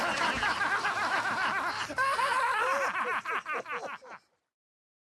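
Voices laughing: a long run of chuckles that thins out into separate ha-ha pulses and stops about four and a half seconds in.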